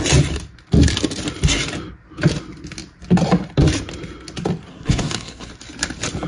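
Foil wrapper of a Topps Chrome baseball card pack crinkling and crackling as it is squeezed and flexed in the fingers, in irregular crackles with short pauses.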